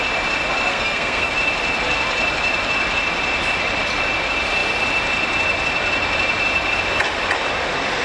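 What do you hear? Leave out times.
Train running with a steady rumble.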